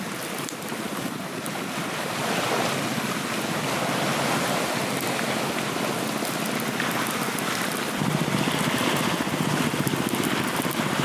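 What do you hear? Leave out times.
Steady rushing of surf and wind on the microphone, with a wood campfire burning and giving an occasional crackle.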